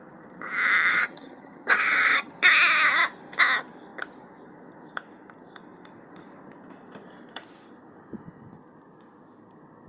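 Young hooded crow cawing loudly, three long harsh caws and a short fourth in quick succession, followed by a few faint clicks.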